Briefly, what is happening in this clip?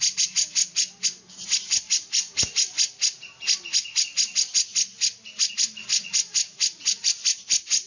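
A caged kapas tembak bulbul singing vigorously.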